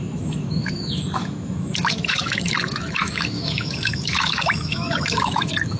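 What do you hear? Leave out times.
Water splashing and dripping in a steel bowl as cleaned tilapia are handled and rinsed by hand.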